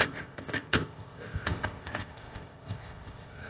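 Phillips screwdriver turning a screw out of the bracket on a recliner sofa's metal frame: faint, irregular clicks and scrapes of the tool working the screw.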